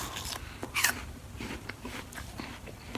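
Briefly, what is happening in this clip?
Biting into a slice of Cosmic Crisp apple.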